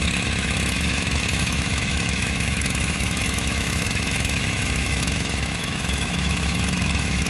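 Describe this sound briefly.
Engine-type crop sprayer's small engine running steadily and faintly, from afar across the field.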